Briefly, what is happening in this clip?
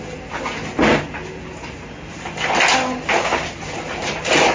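Handling noises as goods are taken out of a cardboard box and set down.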